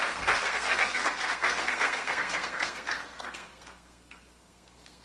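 Audience applauding, the clapping thinning out and dying away about three and a half seconds in.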